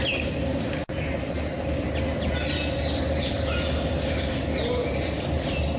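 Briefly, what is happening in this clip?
Outdoor ambience: scattered short bird chirps over a steady low hum.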